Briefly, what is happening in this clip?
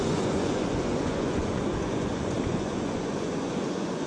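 Ocean surf breaking and washing through the shallows, a steady rushing wash that swells and eases, with wind buffeting the microphone.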